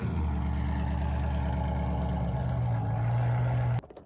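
C5 Corvette's 5.7-litre V8 running at idle through its hand-built valved exhaust: a loud, steady, low rumble that lifts slightly about two and a half seconds in. It cuts off abruptly near the end.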